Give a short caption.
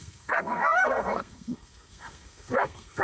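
German Shepherd dogs barking during rough play, a string of short barks in irregular clusters, several coming in quick pairs.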